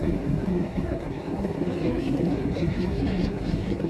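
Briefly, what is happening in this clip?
Fishing boat's engine running steadily at sea, a constant hum under a noisy wash.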